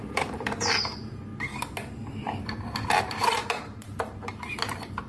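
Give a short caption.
Metal hand tool clicking and scraping against the screws of an industrial sewing machine's side cover as they are undone.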